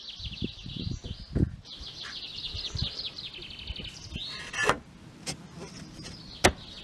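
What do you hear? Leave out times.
A bird singing rapid, high-pitched trills in three stretches.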